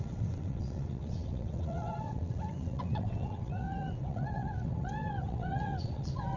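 Baby monkey giving a run of short cooing calls, each rising and falling in pitch, about one every half second from about one and a half seconds in, the last one flatter and held longer. A steady low rumble sits under the calls.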